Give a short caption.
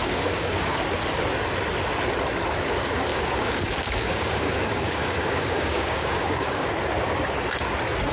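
Shallow creek riffle running over rocks: a steady rush of water. A few short, sharp clicks are scattered through it.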